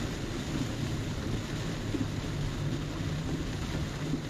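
Steady car-cabin noise while driving in heavy rain: a low engine hum under the hiss of rain and wet tyres.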